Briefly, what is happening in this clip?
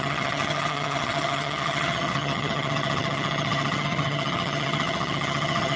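Compact mini excavator's small engine running steadily with a fast, rattling beat while the boom and bucket are worked.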